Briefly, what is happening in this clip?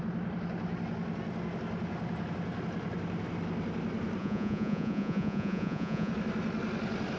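Diesel railcar engine idling with the train at a standstill.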